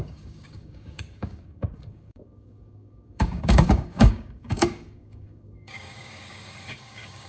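Plastic clicks and clunks of a Ninja blender's single-serve cup being handled: light clicks as the blade lid is twisted on, then a burst of loud knocks about three and a half seconds in as the cup is seated and locked onto the motor base. From about five and a half seconds in, a faint steady hum follows.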